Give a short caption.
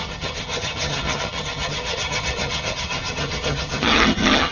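Quick rhythmic strokes of a hand rasp or file cutting a wooden table leg held in a bench vise.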